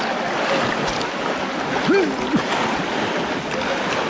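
Steady wash of churned river water with wind on the microphone, and a short voice calling out about two seconds in.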